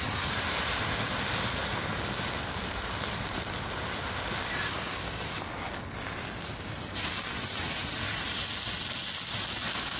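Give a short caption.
A thick beef steak sizzling on a hot griddle.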